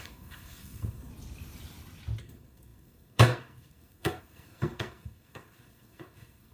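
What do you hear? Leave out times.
Dishes and pans being handled and washed at a kitchen sink: scattered separate knocks and clinks.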